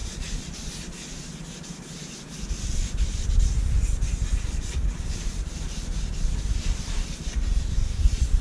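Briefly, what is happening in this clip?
A cloth pad scrubbing dye into the bare wooden top of a guitar body: a steady rubbing hiss over a heavy low rumble.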